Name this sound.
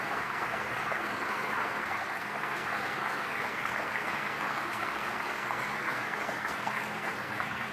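applause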